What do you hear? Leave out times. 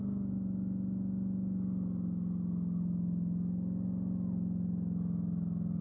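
Pickup truck engine held at high revs for a long, steady pull as its wheels churn in deep mud, the truck bogged down to the axles. The pitch sinks gradually as it labours.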